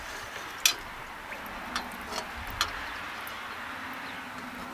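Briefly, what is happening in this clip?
Pressurised steel lantern tank being lowered into a bucket of water: the water sloshes and bubbles, with several sharp little clicks over a steady hiss. The bubbling is air escaping through a leaking fuel-cap gasket.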